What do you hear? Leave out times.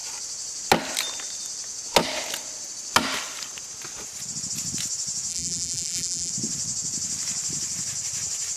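A blade chopping a branch against a wooden stump.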